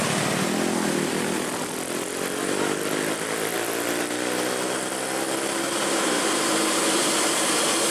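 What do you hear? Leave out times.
Hino 500 truck's diesel engine laboring up a steep climb.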